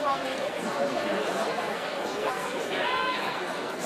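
Indistinct chatter of many people talking at once in a large sports hall, with no single voice standing out.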